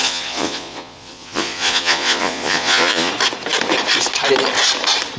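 Hands rummaging through crinkle-cut shredded paper packing fill in a cardboard box: irregular rustling and crackling, sparse for a moment about half a second in, then busier and denser.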